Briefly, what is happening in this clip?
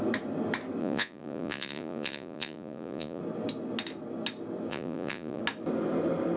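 Blacksmith's hammer striking red-hot steel bar on an anvil.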